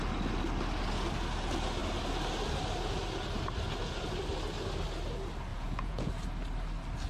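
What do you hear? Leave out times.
Fire engine running steadily with a constant low hum. Later come voices and a few sharp metal strikes: a flat-head axe driving a forcible-entry tool into a door.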